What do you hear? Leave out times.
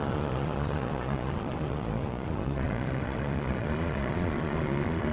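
An SUV driving slowly by, over steady outdoor traffic noise.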